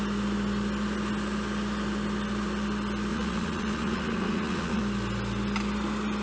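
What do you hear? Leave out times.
John Deere 4045T four-cylinder turbo diesel engine of a 310SG backhoe running steadily with an even, unchanging hum.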